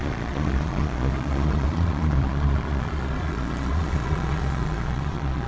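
Low, steady rumble of rail and road traffic, with wind on the microphone; a steady low hum sets in about three and a half seconds in.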